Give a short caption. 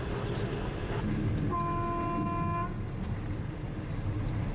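Steady low rumble of a passenger train running, heard inside the carriage.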